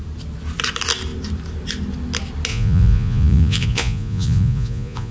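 Sharp clicks and taps of a hard plastic end cap being pressed and worked onto a reservoir paint roller, bunched about a second in and again between two and four seconds. The cap won't snap shut.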